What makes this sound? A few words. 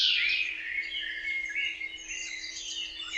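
bird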